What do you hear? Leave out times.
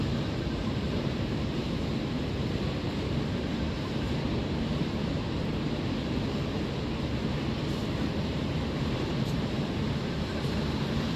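Freight train's loaded open wagons rolling past on the rails: a steady, unbroken rumble with no breaks or clanks standing out.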